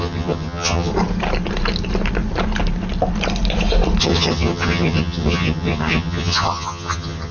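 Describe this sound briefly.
Close-miked eating sounds of baked cheesy lasagna: wet chewing, sticky mouth sounds and utensil clicks against a ceramic dish.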